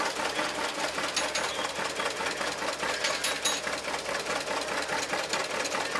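Antique John Deere two-cylinder tractor engine idling with an even, steady popping beat. Two short sharp clicks are heard about two seconds apart.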